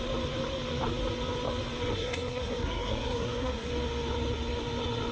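Instant Pot pressure cooker's steam-release valve open for a quick release, venting pressurised steam in a steady hiss with a faint steady tone underneath, the pot's pressure being dumped after cooking.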